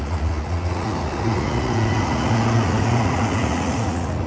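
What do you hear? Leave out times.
A car engine running close by with a deep rumble.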